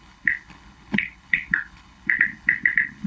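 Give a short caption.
Key-press sounds of a Samsung Galaxy phone's Samsung keyboard: quick runs of short, light clicks as keys are tapped, with slower single taps in between.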